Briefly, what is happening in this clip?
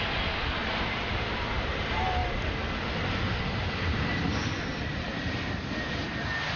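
Airbus A321neo jet engines and airflow during a landing.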